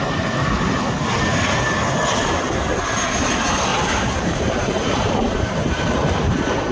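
An airliner taking off and climbing out, its engines at takeoff power: a steady rush of engine noise with a faint high whine.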